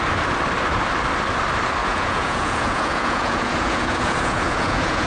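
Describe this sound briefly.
Steady seaside ambience: a continuous wash of surf and wind, even in level throughout with no distinct events.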